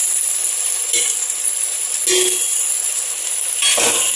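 Onion-tomato masala frying with a steady sizzle in a stainless steel pot. A steel spoon clinks against the pot three times, the loudest a little past two seconds in with a short ring.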